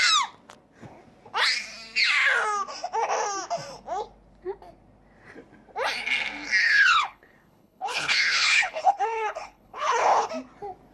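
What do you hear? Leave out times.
Baby laughing and squealing in about seven high-pitched bursts with short pauses between, while being lifted up and down in play.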